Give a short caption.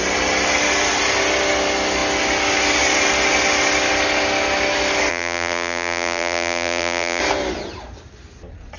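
Pressure washer running a foam cannon, spraying snow-foam soap: a steady pump hum with spray hiss.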